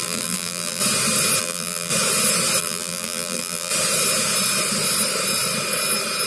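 Universal Laser Systems laser cutter running an engraving job: a steady whirring hiss with a low hum underneath.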